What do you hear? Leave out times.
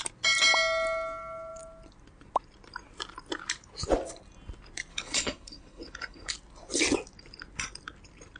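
Close-miked chewing and biting of roasted pigeon and rice eaten by hand, heard as irregular sharp clicks and short smacking strokes.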